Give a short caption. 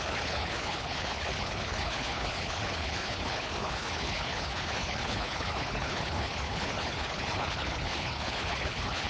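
Steady, loud rushing of a muddy flash-flood torrent pouring down a hillside, with heavy rain.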